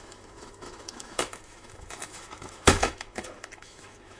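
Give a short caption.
A cardboard parcel being unpacked: a box cutter slitting the packing tape, cardboard flaps being pulled open, sheets of paper rustling and packing paper crinkling, with a series of sharp knocks and thuds as the box and its lid are handled.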